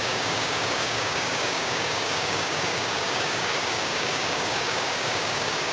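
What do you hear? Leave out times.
Waterfall pouring into a plunge pool in a rock canyon: a steady, hissy rush of falling water that does not change.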